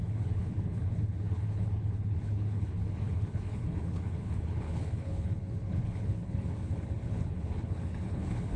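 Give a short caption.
Steady low rumble inside the cabin of an Airbus A330 rolling along the runway after landing.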